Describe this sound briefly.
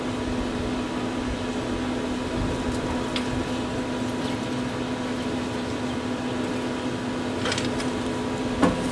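Steady hum of a small electric fan motor, the draft fan of a gravity-fed charcoal smoker running.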